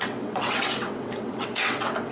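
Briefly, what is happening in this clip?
Metal spoon stirring salsa in a stainless steel bowl.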